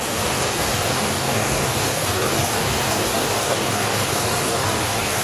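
Steady rush of creek water flowing and pouring through a rocky canyon stream.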